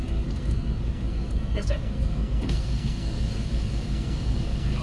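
Steady low rumble of a car's engine and tyres heard from inside the cabin as the car rolls slowly through a parking lot, with faint voices now and then.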